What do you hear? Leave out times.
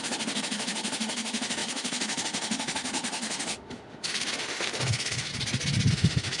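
Hand-sanding a wooden knife handle with abrasive paper: a steady scratchy hiss of sandpaper rubbing back and forth over the wood, broken by a few brief pauses.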